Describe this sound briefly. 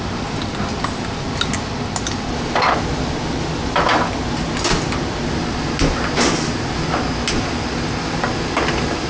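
Dishes and cutlery clinking now and then, a few sharp clinks and knocks over a steady low hum.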